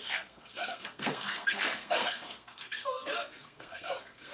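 A small dog whining and giving short yips, in many brief calls that rise and fall in pitch.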